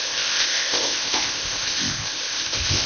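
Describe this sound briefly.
Sliced onion, green capsicum and carrot sizzling steadily in very hot oil in a wok as they are stir-fried, with a few faint knocks of the stirring utensil against the pan. The strong sizzle is the sign of how hot the oil is.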